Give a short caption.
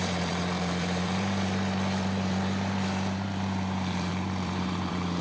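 John Deere 7920's six-cylinder diesel with an open, unmuffled exhaust stack, working under load while pulling a laser land leveler through dirt.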